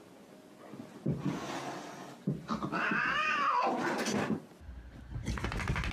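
A pet's drawn-out, wavering meow-like cry, rising and falling in pitch, starting a few seconds in. A short run of rapid clicks follows near the end.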